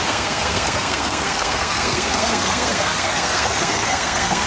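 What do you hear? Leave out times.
Small rocky creek running over stones, a steady rush of flowing water.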